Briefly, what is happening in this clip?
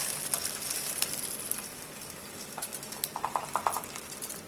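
Mixed squirrel and chipmunk feed (nuts and seeds) poured from a plastic scoop into a feeder's plastic tube.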